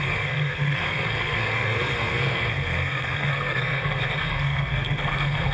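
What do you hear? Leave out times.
Dirt modified race car's V8 engine running at speed, heard from inside the cockpit, its pitch rising and falling a few times on and off the throttle.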